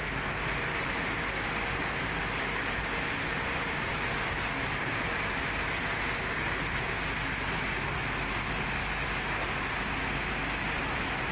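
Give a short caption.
Rice blender machine running steadily, with rice pouring into its hopper: a dense, even machine noise with a steady high hiss and whine.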